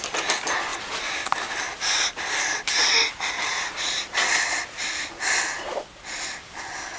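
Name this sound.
breathing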